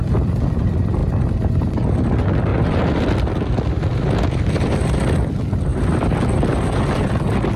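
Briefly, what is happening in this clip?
Dune buggy engine running as it drives over the sand, with wind buffeting the microphone.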